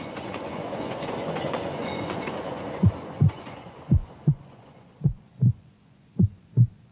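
Rumble of a train of wagons rolling along the track, fading out over the first few seconds. As it dies away a slow heartbeat comes in: five low double thumps, lub-dub, about a second apart.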